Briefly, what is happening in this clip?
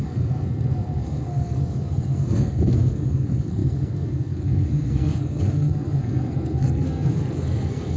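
Car cabin noise while driving.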